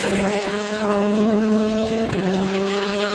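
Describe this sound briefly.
Citroën DS3 rally car at speed.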